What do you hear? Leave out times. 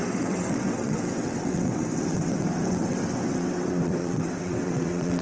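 Piston engine of a propeller airplane running steadily at low power: an even droning hum that grows slightly louder.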